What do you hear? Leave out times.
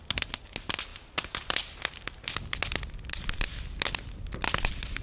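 Freshly lit campfire of split firewood crackling and popping, with dense sharp pops and a low rumble under them while the kindling flares.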